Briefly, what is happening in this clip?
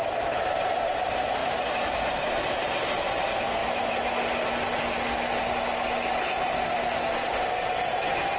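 Lionel O gauge model trains running on Super O three-rail track: a steady whir of the locomotive motors and wheels rolling on the rails.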